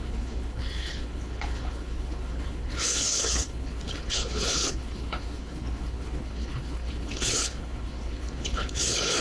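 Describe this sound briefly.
A person slurping instant ramen noodles in several short, sharp slurps, with quieter chewing between.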